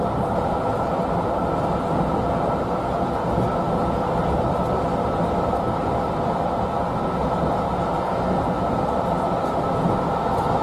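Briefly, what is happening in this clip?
Steam-hauled railway passenger coach running at speed, heard from inside: a steady rumble of the coach on the rails with a constant hum.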